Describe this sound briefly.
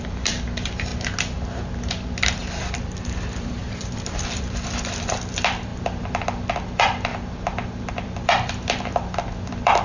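Scattered clicks and light knocks of a cured resin bowl with a crystal-crusted rim being handled and turned, over a steady low hum.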